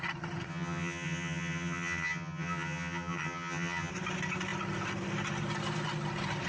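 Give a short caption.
Tractor's diesel engine pulling steadily under load, heard from inside the cab, with frequent sharp clanks and rattles as the trailed Pöttinger Terradisc disc harrow works the soil.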